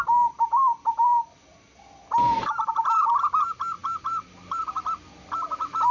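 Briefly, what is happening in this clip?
Zebra doves (perkutut) cooing: phrase after phrase of rapid staccato notes, each ending in a longer drawn-out coo, with short pauses between phrases and at times two voices overlapping.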